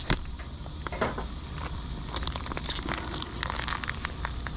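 Sweet potato slices and a sockeye salmon fillet sizzling and crackling on a hot 48-inch Blackstone griddle, with many fine irregular pops.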